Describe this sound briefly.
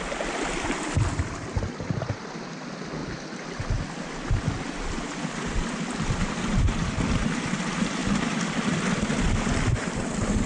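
Rainwater runoff rushing down a flooded trail over rocks and logs, a steady wash of water, with repeated low thumps.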